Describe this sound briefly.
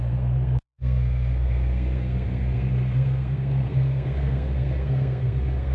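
Boat engine running steadily under way, a low drone under the rush of water past the hull and wind on the microphone.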